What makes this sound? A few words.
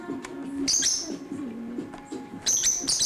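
lovebird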